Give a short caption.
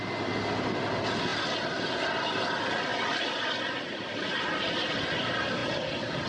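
Airbus A319 jet engines running at low power, a steady whine over a dense rushing hiss.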